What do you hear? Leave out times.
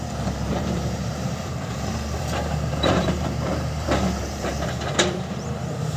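SANY crawler excavator's diesel engine running steadily while it digs, with irregular clanks and scrapes of the steel bucket against rock and earth.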